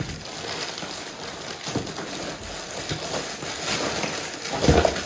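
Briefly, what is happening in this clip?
Plastic wrapping crinkling and cardboard rustling as a bagged massager is pulled out of its box.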